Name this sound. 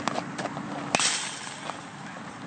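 baseball bat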